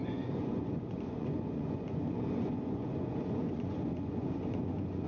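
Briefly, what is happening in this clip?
Steady running noise heard from inside a moving tram, with a low motor hum and a few sharp clicks from the wheels on the rails.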